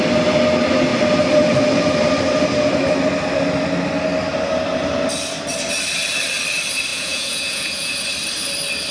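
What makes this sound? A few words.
train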